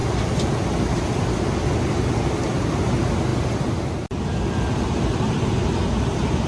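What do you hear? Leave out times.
Steady cabin noise of a Boeing 777-200LR airliner in cruise: a dense, low rush of engine and airflow noise.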